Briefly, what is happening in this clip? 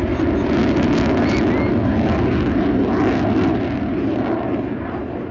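CF-18 Hornet fighter jet's twin turbofan engines heard overhead in a demonstration flight.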